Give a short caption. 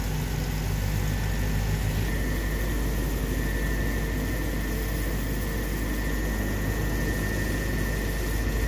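The Ford four-cylinder gasoline engine of a sewer jetter running steadily.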